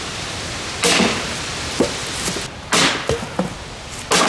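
A hammer repeatedly striking a small RCA surround-sound satellite speaker cabinet, sharp whacks about once a second, the cabinet cracking apart under the blows.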